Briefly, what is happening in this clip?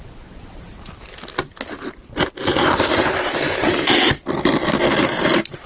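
Hobby knife slicing through packing tape along a cardboard box's seam.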